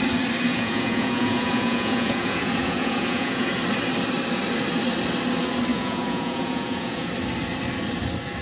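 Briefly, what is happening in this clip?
Model jet turbine running.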